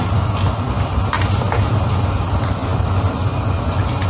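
Pot of water at a steady rolling boil with diced pork belly in it, bubbling continuously, with a few light clicks.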